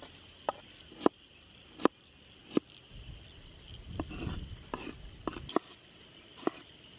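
Kitchen knife chopping vegetables on a cutting board: about ten separate sharp knocks at an uneven pace, roughly one every half second to second. A steady high-pitched drone runs underneath, with a low rumble for a couple of seconds around the middle.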